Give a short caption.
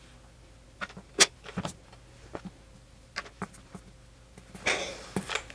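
Clothes iron pressing a folded corduroy hem: scattered soft knocks and rustles as the iron is slid over, lifted and set down on the fabric.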